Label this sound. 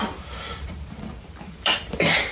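breathing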